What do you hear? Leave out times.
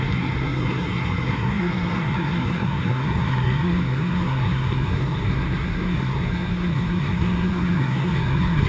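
BMW R80RT's air-cooled flat-twin boxer engine running at steady cruising revs, with wind rush.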